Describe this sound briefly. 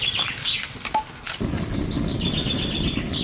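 Small birds chirping repeatedly in the background over scattered clinks, knocks and handling noises of cooking.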